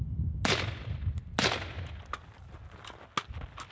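Two suppressed rifle shots about a second apart, each trailing off in an echo, followed by quick running footsteps on dry dirt.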